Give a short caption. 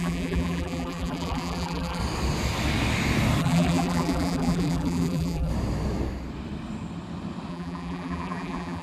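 Heavy diesel dump trucks hauling snow driving past one after another in city traffic, their engine rumble and tyre noise swelling as each one goes by, loudest several times.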